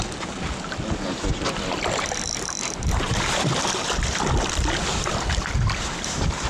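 Hooked salmon splashing at the water's surface in irregular bursts while being played on a spinning rod, over wind noise on the microphone.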